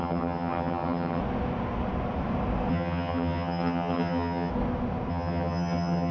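EF64 electric locomotive hauling a freight train, approaching: a steady low rumble that grows a little louder partway through, with a few brief high thin squeals from about three and a half seconds in.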